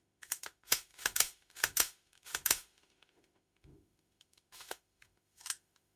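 M4-style rifle being handled and moved: a quick run of short clicks and rattles in the first half, then a few more near the end.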